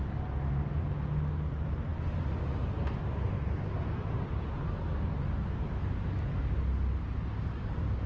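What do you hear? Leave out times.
Outdoor market ambience: a steady rumble of road traffic with scattered faint voices.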